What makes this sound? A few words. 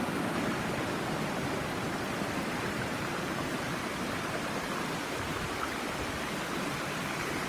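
waterfall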